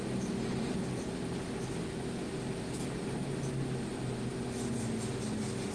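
Train running slowly, heard from inside the driver's cab: a steady low hum with a couple of drone tones from the traction equipment and the wheels on the rails, with a few faint ticks about four and a half seconds in.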